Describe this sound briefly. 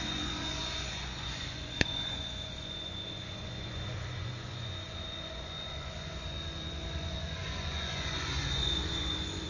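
Electric Mikado Logo 600 RC helicopter flying passes: the main rotor flutters, and the motor and rotor whine rises and falls in pitch as it speeds by and turns.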